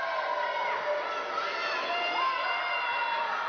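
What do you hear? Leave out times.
Spectators in a wrestling crowd yelling and calling out over one another, with children's voices among them.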